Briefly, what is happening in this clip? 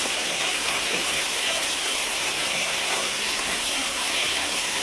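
Small cascade of water pouring in a thin sheet over a mossy stone ledge and splashing onto a stone slab below: a steady, unbroken rush of falling water.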